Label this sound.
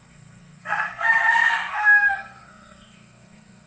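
rooster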